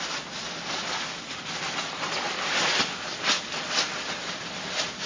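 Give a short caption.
Shiny nylon John Deere snowmobile suit and nylon jacket rustling and swishing as the suit is pulled on, in irregular bursts of swishing with a few sharp clicks.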